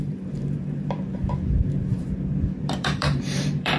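Metal measuring spoon and glass spice jar clicking and knocking while dried parsley is spooned into a plastic tub: a few light clicks, then sharper knocks about three seconds in and again near the end. A steady low hum runs underneath.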